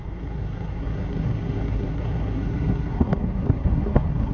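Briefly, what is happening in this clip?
Moving road vehicle on a winding road.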